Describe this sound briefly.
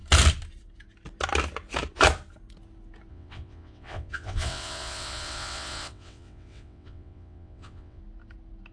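Parts of a Makita JR3070 reciprocating saw being put back together by hand: scattered clicks, knocks and rattles of housing and metal parts.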